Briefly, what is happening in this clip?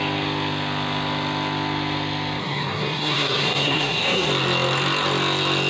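Small electric grass chopper running.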